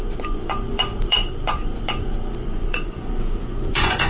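A spoon clinking and scraping against a bowl about ten times, roughly three taps a second, as cumin seeds are knocked off into the pan. Near the end comes a brief louder scraping rustle.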